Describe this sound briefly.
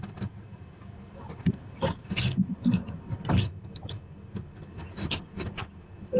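Eating by hand: irregular small wet clicks and smacks from chewing and from fingers mixing rice and dal on a plate.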